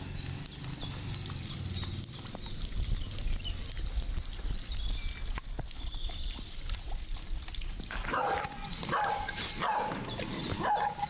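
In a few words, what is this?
dog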